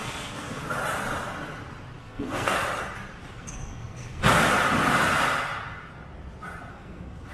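Underground train station ambience: a steady low rumble with three whooshing surges of noise, the loudest about halfway through and lasting about a second.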